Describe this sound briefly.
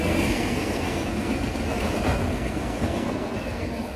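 Union Pacific autorack freight train passing at speed: a steady rumble and rattle of the railcars, with sharp wheel clicks now and then.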